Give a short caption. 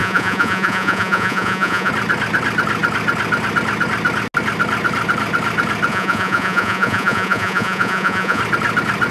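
Hino Profia dump truck's diesel engine idling through a twin-tip ("W") muffler, giving a steady rapid-pulsing, chirping "chun-chun-chun" exhaust note.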